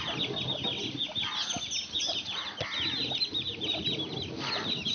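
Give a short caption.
A hen clucking among her chicks, which peep almost without pause.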